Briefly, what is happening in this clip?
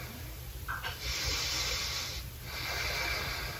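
A woman's slow, deep breathing, faint.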